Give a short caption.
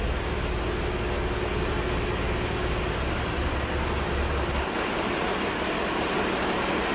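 MTU marine diesel main engine running steadily at idle while it warms up, a loud, even engine-room drone with a constant hum.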